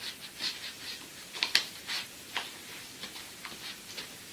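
Long spork stirring freeze-dried spaghetti bolognese rehydrating in hot water inside a foil-lined Mountain House pouch: faint, irregular clicks and scrapes of the spork against the food and pouch.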